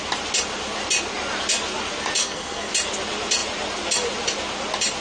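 A large knife chopping a surmai (seer fish) into steaks on a wooden log block: a sharp chop roughly every half second, about ten in all, over background voices.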